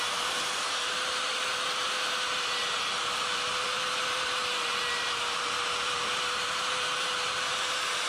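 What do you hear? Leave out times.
Electric die grinder with a Saburrtooth flame burr running at a steady high whine while grinding wood.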